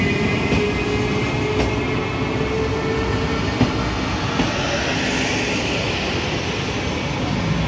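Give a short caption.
SNCB HLE 18 electric locomotive accelerating out of the station, its traction equipment whining in several tones that rise slowly in pitch, under the rumble of passenger coaches rolling past.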